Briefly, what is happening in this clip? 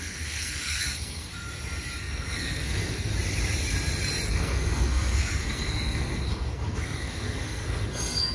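Double-stack freight cars rolling past with a steady low rumble, their wheels squealing on and off as they take the curve.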